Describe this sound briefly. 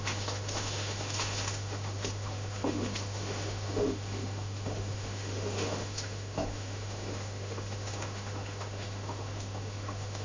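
Ground egusi (melon seed) cooking in stock in a pot, stirred with a wooden spoon: soft liquid bubbling with a few scrapes and knocks of the spoon, over a steady low hum.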